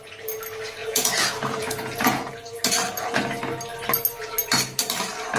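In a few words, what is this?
spatula and pan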